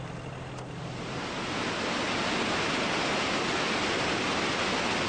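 River rapids: rushing white water that swells up over the first two seconds and then runs on steadily. A low steady hum underneath stops about a second in.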